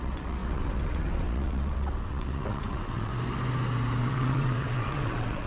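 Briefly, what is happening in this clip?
Road traffic heard from a moving fat-tire e-bike.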